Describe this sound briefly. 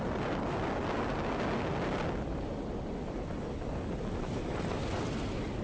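Wind rushing over the microphone of a moving vehicle, with a low engine rumble underneath.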